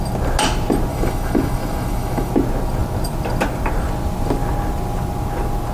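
Small plastic clicks and clinks as the glove box lid and latch in a Vespa 50 scooter's leg shield are worked by hand. The sharpest click comes about half a second in, with fainter ones spread over the next few seconds. A faint steady hum runs underneath.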